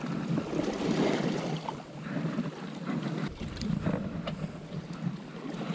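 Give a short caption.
Wind on the microphone and waves slapping against the stern of a small boat on open sea, with a few light knocks.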